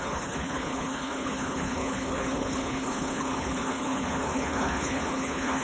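Pressure washer running steadily with a constant hum, its water jet hissing as it sprays the car's underbody.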